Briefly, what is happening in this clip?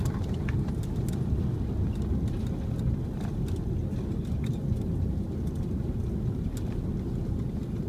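Airbus A330-200 landing rollout heard inside the cabin over the wing: a deep, steady rumble of engines and wheels on the runway that slowly eases as the aircraft slows, with light clicks and rattles from the cabin.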